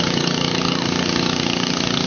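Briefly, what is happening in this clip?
Small garden tractor engine running hard at steady, unchanging speed as the tractor drags a weight-transfer sled down the pulling track.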